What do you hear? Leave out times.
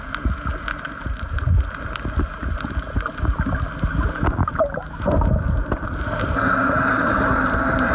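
Muffled underwater sound picked up by a camera in a waterproof housing during snorkelling.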